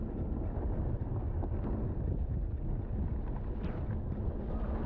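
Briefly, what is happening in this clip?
Wind buffeting the microphone as a mountain bike rolls along a trail: a steady, loud low rumble.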